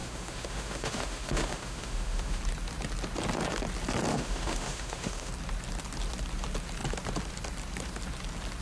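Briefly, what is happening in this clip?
Small wood fires crackling and popping inside raised oak barrels, the fire that heats the staves so they can be bent into shape.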